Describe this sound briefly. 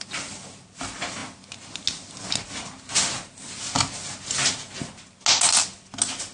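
Small plastic construction bricks (Lego and Mega Bloks) clicking, snapping and rattling as they are handled and pressed together on the model.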